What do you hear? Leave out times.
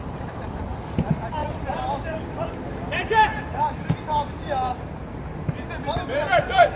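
Players shouting and calling out to each other during play, with a few sharp thuds of a football being kicked.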